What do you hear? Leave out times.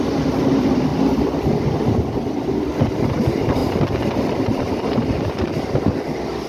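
Suburban local train running, heard from inside the carriage: a steady rumble with a continuous rattle of the wheels and coach on the track.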